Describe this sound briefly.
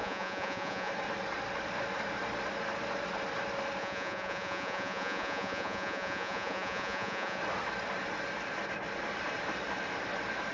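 Southern Pacific EMD GP9 diesel locomotives, with two-stroke V16 engines, running at about 25 mph, heard from a car pacing alongside: a steady mix of engine and rail noise with the car's road and wind noise. One locomotive has a flat wheel, which is why the train is held to this slow speed.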